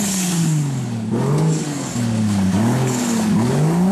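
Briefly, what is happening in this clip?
Off-road 4x4's engine revved hard over and over.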